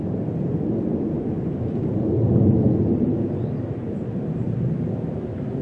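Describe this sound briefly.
Boeing B-52H Stratofortress passing overhead at altitude, its eight turbofan jet engines making a deep rumble.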